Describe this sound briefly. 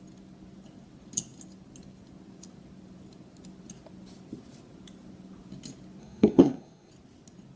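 Steel parts of an Ithaca 4E shotgun receiver and its top lever clicking and clinking as they are handled and fitted together by hand. Scattered sharp clicks, in a few clusters.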